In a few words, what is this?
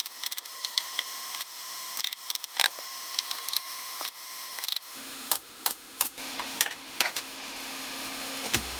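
nail gun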